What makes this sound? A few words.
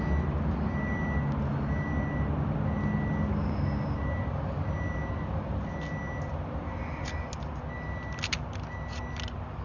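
truck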